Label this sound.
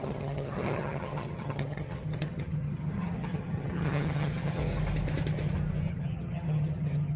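car engine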